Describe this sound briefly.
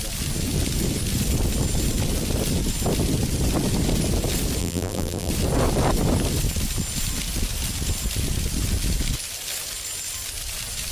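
A man talking, his voice muffled and partly buried under heavy wind rumble on the microphone.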